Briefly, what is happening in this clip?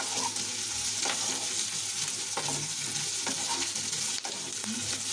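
Chopped onion and green capsicum sizzling in hot oil in a kadai, stirred with a wooden spatula that scrapes against the pan at irregular moments.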